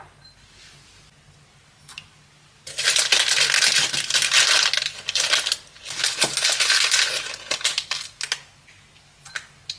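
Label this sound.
spoon on bowl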